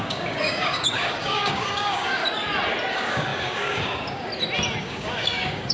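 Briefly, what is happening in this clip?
Live game sound of a basketball being dribbled on a hardwood gym court, with short high sneaker squeaks, amid the talk and shouts of players and spectators in a large echoing gym.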